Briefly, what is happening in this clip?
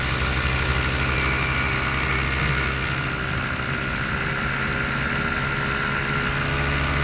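Paramotor engine and propeller running steadily in flight.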